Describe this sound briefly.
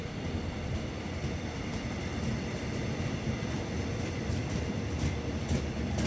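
A Korail passenger train rolls away along the platform, its wheels clicking over the rail joints.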